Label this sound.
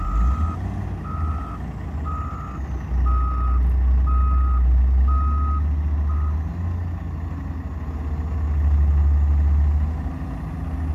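wheel loader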